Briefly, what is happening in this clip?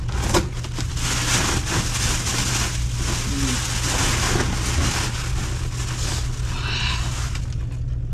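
Cardboard carton and plastic wrapping rustling and crackling as hands dig frozen crabs out of a box.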